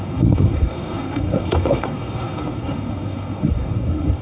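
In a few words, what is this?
handling noise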